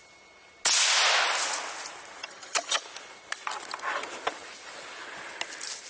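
A single .17 HMR rimfire rifle shot about a second in, a sharp crack that dies away over about a second. A few short clicks and rustles follow.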